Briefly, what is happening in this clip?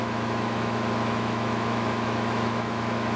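Engine powering a belt-driven circular sawmill, running steadily with no log being cut; the hum holds an even pitch throughout.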